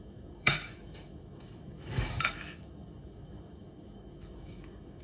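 A metal spoon clinks sharply against a glass plate a little under half a second in, then scrapes across it and clinks again about halfway through, as it turns balls in desiccated coconut.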